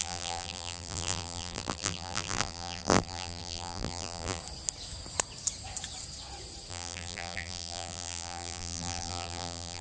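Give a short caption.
Outdoor yard ambience: a steady high-pitched insect drone.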